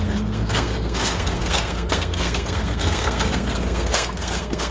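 Heavy-duty aluminum foil crinkling and crackling in irregular small ticks as it is folded and pressed tightly around a rack of ribs. A short low hum sounds at the very start.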